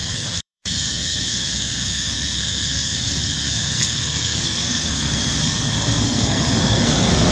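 Steady outdoor ambience: a high, even insect drone with a low rumble underneath that swells toward the end. The sound cuts out briefly about half a second in.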